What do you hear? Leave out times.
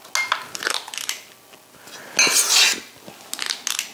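Metal trigger scoop clicking and scraping against a stainless steel mixing bowl as sticky dough is scooped out: a scatter of sharp clicks.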